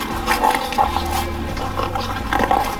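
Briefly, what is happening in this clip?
Rubber handling noise as a partly inflated 20-inch bicycle inner tube is pushed and rubbed into a gum-wall tire by hand: irregular scuffs and rubs.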